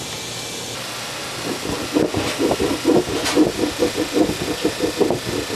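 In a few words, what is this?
rolling pin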